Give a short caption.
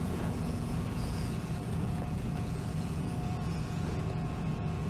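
Hitachi 350 long-reach excavator's diesel engine running steadily with its hydraulics, heard from inside the cab while the arm is worked: an even, unbroken engine hum with a faint steady whine above it.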